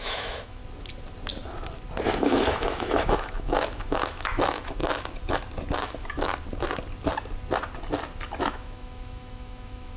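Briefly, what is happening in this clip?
Close-up mouth sounds of someone eating a salted cà xỉu (lingula) salad: many quick, crisp crunches and chewing.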